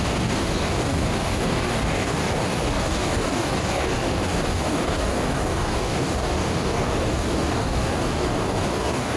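Fast-flowing river water rushing around boulders in rapids: a steady, loud rush of whitewater.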